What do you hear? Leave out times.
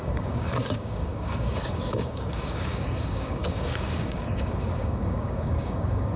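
Cardboard burning in a stainless steel double-wall biomass camping stove, the flames making a steady low rumble.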